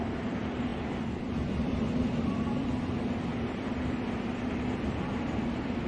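Seoul Metro Line 4 subway train pulling slowly into the platform: a steady rumble of wheels and running gear with a constant low hum.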